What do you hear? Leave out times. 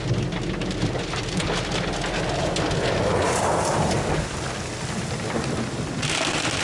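Rain falling.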